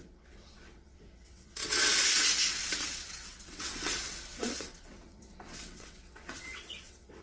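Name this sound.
plastic packet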